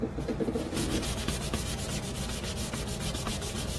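A cloth wad rubbed back and forth in quick repeated strokes over a paper-collaged cardboard journal cover, working freshly sprayed coral ink stain into the paper.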